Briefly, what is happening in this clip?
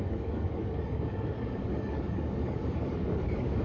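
Tobu 9000 series commuter train, set 9108F, running through a subway tunnel, heard from inside the passenger car: a steady wheel-and-track rumble, strongest in the low end.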